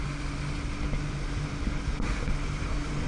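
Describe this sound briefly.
A motorboat engine running steadily, with wind and water noise.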